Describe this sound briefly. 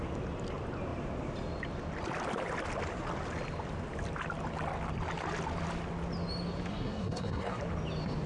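Canoe paddle strokes through flood water, with a dozen or so sharp knocks and splashes at irregular intervals.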